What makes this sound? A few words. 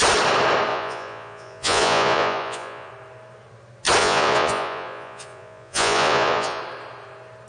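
pistol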